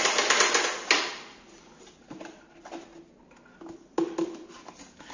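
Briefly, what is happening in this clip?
Plastic water reservoir of a Philips Senseo coffee machine and its parts being handled.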